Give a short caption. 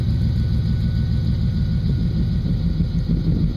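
1999 Pontiac Trans Am's LS1 V8 through a Magnaflow exhaust.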